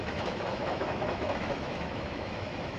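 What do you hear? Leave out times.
KiwiRail freight train passing at speed: the steady rolling rumble and clatter of wagons over the rails.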